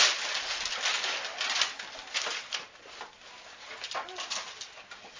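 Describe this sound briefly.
Wrapping paper being torn and crumpled off a gift box.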